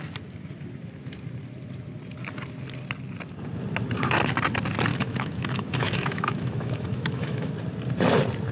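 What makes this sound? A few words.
plastic bag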